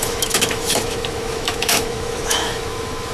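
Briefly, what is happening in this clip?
Metal PCIe riser bracket with a graphics card being lowered and seated in a rack server chassis: irregular clicks, taps and light metallic clinks of sheet steel and cables, over a steady hum.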